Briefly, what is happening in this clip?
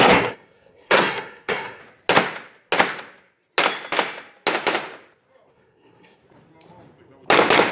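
A string of about a dozen gunshots, mostly fired as quick pairs (double taps on targets).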